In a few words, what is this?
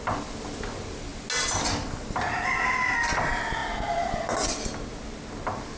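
ladle and wok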